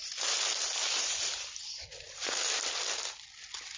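Walking through dry leaf litter and brush: leaves crunching underfoot and twigs scraping against clothing, in two stretches of rustling, quieter near the end.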